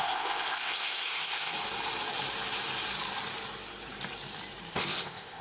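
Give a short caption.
Water poured into a saucepan of tomato paste and garlic frying in oil.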